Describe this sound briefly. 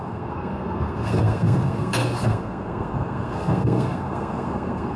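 Groceries being unpacked on a wooden table.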